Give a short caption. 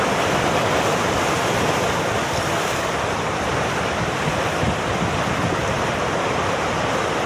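Sea surf breaking and washing among shoreline rocks, a steady rushing of water, with wind gusting on the microphone in a few brief low thumps.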